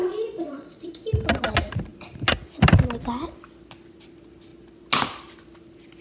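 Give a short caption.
A child's voice, too indistinct for words.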